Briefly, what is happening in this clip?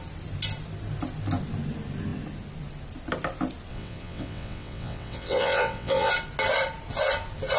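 A serving spoon scraping and clinking against a cooking pot as creamy chicken and mushroom sauce is dished out onto plates of rice. The clinks and scrapes come in several short clusters with quieter gaps between.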